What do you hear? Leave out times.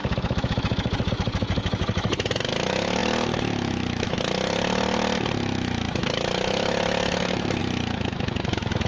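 A 12 hp Briggs & Stratton single-cylinder engine on a Craftsman riding tractor, running with an open exhaust manifold and no muffler.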